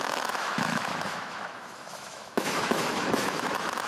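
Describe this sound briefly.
Skycrafter Twisted Aftershock 72-shot fan barrage cake firing.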